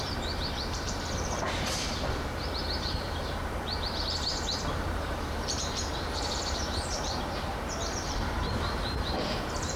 вулиця Трудова, Костянтинівка, Донецька область, Украина - Константиновка просыпается
Звуки птиц, прохожие и звуки машин
Kostiantynivka, Donetska oblast, Ukraine, 11 October 2018, 08:08